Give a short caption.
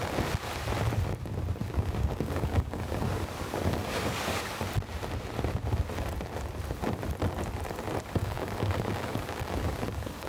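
Heavy rain pouring steadily onto a nylon tarp and tent, a dense, even hiss of drops.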